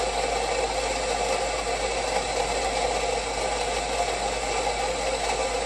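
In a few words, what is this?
coffee grinder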